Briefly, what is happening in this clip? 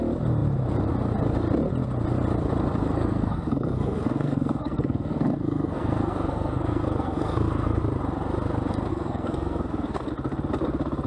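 KTM 500 EXC single-cylinder four-stroke enduro engine running as the bike is ridden along a dirt trail. The engine note rises and falls with the throttle, and there are occasional knocks from the bike over the ground.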